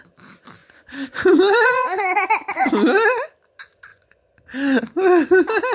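A baby laughing: a short squeal at the start, then two long bouts of high, pulsing baby laughter, one starting about half a second in and another from about four and a half seconds in.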